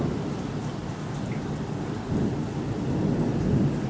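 Thunder rumbling as it rolls away, fading and then swelling again twice, over the steady hiss of falling rain.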